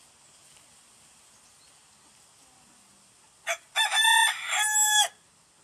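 Rooster crowing once, a little after three and a half seconds in: a short opening note, then a long crow in two parts lasting about a second and a half.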